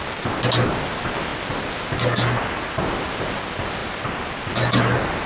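Computer mouse clicking faintly: three quick double-clicks, about a second and a half apart, over near silence.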